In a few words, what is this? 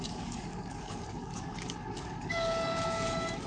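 train horn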